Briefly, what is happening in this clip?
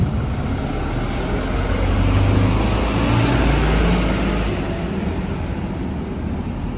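City street traffic.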